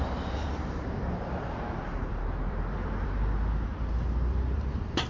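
Street traffic: a steady rumble and hiss of passing cars. A few sharp clicks come near the end.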